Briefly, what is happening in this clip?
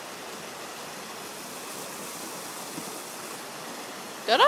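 Rushing whitewater in a kayaking channel, a steady hiss.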